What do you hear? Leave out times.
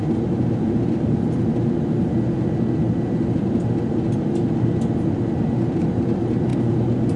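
Steady cabin rumble of an Airbus A380 in flight: airflow and engine noise heard from a passenger seat.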